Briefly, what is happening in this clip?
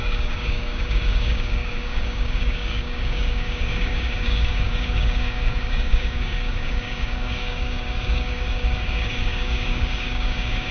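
Peugeot 103 moped's 50cc two-stroke single-cylinder engine under way, with heavy wind rumble on the microphone.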